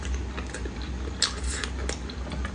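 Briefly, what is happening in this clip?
Close-miked chewing and biting of glazed chicken wings: irregular wet smacks and sharp little clicks as meat is bitten and pulled off the bone. A steady low hum runs underneath.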